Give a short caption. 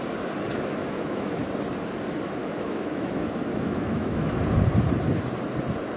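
Blizzard wind blowing steadily, with several gusts buffeting the microphone as low rumbles, and a few faint clicks.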